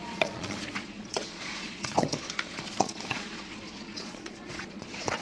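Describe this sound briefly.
Raw ribs being mixed by hand in a plastic glove with oil and spices in a stainless steel bowl: wet rubbing and squelching of meat, with scattered sharp clicks and knocks of ribs against the metal bowl.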